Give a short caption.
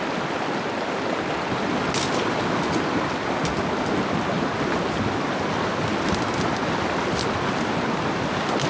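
Steady rush of a flowing stream.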